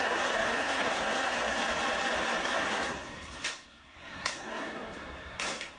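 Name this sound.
tractor starter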